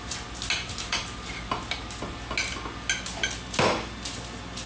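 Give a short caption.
Metal utensil scraping and clinking against a glass baking dish while a noodle bake is scooped out onto a plate.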